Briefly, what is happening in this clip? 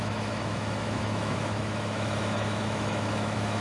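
Caterpillar six-cylinder turbo diesel engine of a horizontal grinder running at a steady speed, a constant low hum with no change in pitch.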